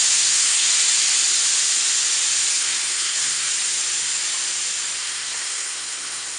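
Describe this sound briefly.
Steam hissing from a stovetop pressure cooker's vent as its whistle weight is held up to let the pressure out by hand, so the cooked potatoes don't overcook. The hiss is loud and steady and slowly fades as the pressure drops.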